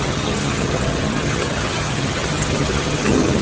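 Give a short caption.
Oil sizzling steadily in a kadai as a spiced paste fries, with a few brief faint tones in the background.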